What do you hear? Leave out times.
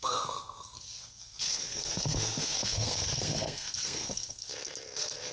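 A few light knocks as snow is tipped from a plastic toy loader bucket into a metal toy dump truck.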